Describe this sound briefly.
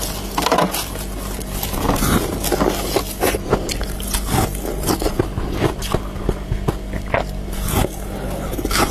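Balloon ice being bitten, crunched and broken apart by hand: an irregular string of sharp cracks, crunches and scrapes of brittle ice.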